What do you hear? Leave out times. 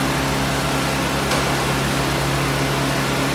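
Engine of a motorized concrete buggy running steadily, a constant low drone with a fast pulsing beat.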